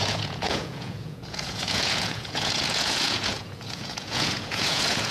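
Plastic courier mailer bag crinkling and rustling in several bursts as it is cut open and the box is pulled out, with one sharp click under a second in.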